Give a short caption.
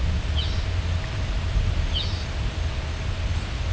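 Steady rain falling on leafy trees, a soft even hiss over a constant low rumble.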